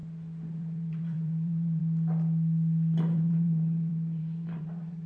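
A steady low pure tone that swells to its loudest around the middle and then fades, with a few faint clicks of vessels being handled on the altar.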